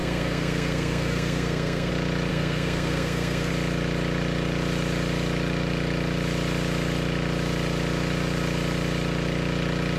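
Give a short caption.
A pressure washer's engine running steadily at constant speed, a continuous hum with a strong low drone, while water sprays from the wand onto the concrete.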